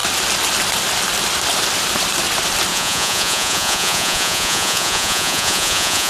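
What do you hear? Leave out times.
Steady rain falling, an even hiss with scattered single drop ticks.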